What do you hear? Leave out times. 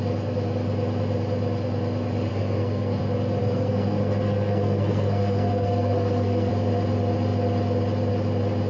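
Handheld hair dryer running with a steady motor hum while a round brush works through the hair.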